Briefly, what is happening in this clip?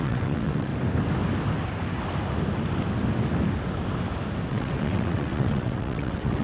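Wind gusting on the microphone over choppy lake water, with small waves lapping the shore. It is a steady, low rumble that swells and fades in gusts.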